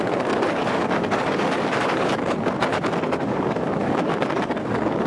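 Wind buffeting the microphone: a loud, steady rush broken by frequent crackles.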